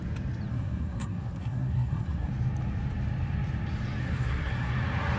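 Steady engine and tyre rumble inside a moving car's cabin, with a swell of rushing noise near the end as an oncoming car passes.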